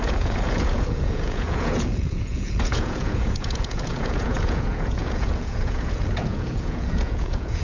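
Wind buffeting the microphone of a mountain bike being ridden along a dirt trail, with a steady rumble of tyre noise and scattered clicks and rattles from the bike over bumps.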